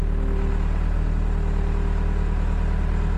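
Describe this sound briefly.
Engine of the vehicle carrying the camera, running loud and steady as it drives.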